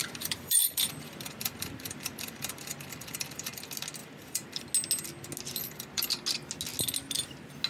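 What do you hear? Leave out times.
Loosened steel lug nuts being spun off a car's alloy wheel by hand: a steady scatter of small metallic clicks and rattles, with a few louder ringing clinks as nuts knock together or are set down.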